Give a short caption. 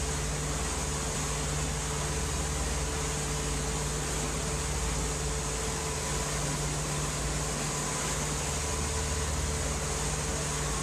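Motorboat engine running steadily at towing speed, a constant drone with the rush of churning wake water beneath it.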